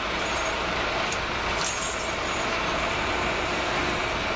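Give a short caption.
Hydraulic power unit of an MW 808II motor-splitting machine (electric motor driving a hydraulic pump) running steadily as the stator-splitting chuck works.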